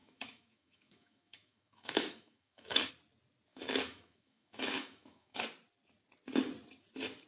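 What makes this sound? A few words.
chewing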